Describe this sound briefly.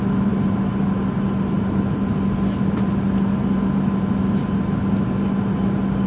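Steady interior running noise of a Hokuriku Shinkansen train as it slows into a station.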